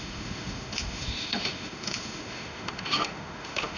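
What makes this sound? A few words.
knocks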